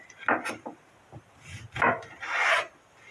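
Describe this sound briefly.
Chef's knife slicing through a whole unpeeled mandarin, the blade rasping through the peel and knocking onto a wooden cutting board in several separate strokes.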